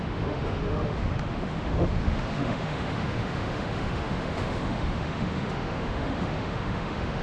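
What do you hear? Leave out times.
Wind buffeting the microphone over a steady wash of ocean surf, with a couple of brief thumps.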